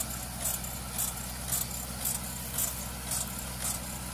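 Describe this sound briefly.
Small tractor's engine running steadily while it pulls a compost spreader that is discharging.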